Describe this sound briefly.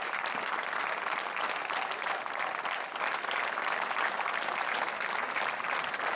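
Audience applauding steadily, a dense patter of many hands clapping.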